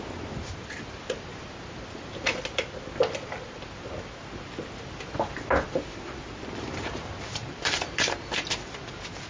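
A tarot deck being handled and shuffled: scattered soft card snaps and taps, a sharper one about five and a half seconds in and a short cluster near the end.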